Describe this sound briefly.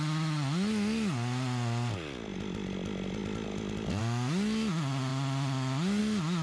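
STIHL MS 460 two-stroke chainsaw cutting into the base of a jackfruit tree trunk.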